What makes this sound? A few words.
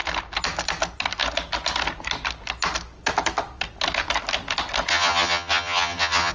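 keyboard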